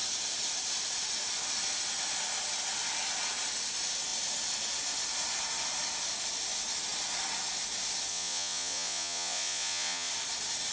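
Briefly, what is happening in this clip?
Compressed-air blast nozzle in a sandblasting cabinet, firing abrasive at a metal casting: a loud, steady hiss that goes on without a break.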